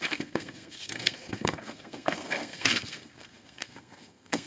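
Paper rustling and crinkling as notebook pages are handled, in a string of short, irregular rustles.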